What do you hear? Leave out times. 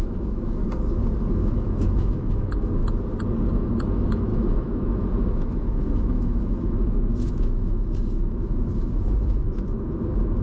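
Engine and road noise inside the cabin of a 2015 MINI One 1.2 petrol hatchback while driving: a steady low rumble.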